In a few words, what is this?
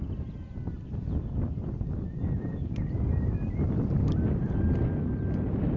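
wind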